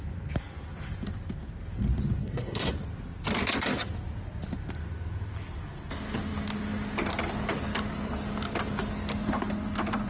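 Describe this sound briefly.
Plastic clacks and knocks as the toner cartridge and front door of an HP LaserJet Pro MFP M227fdw laser printer are handled.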